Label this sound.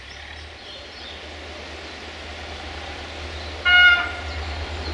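train horn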